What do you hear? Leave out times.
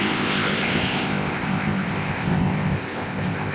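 Diesel engine of a Sinotruk HOWO three-axle flatbed truck running as it drives slowly past, over steady street traffic noise.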